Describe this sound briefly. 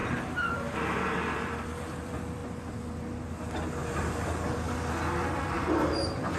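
Long-reach excavator at work: its diesel engine runs steadily under a constant hydraulic whine. The sound surges louder several times as the boom and bucket dig and lift, with squeaks and clanks from the arm.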